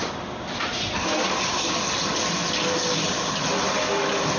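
Kitchen sink tap turned on about a second in and running steadily as hands are washed under it.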